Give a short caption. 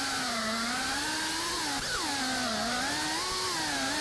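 Loud whine of an FPV quadcopter's electric motors and propellers, recorded by its own onboard camera. The pitch mostly holds steady.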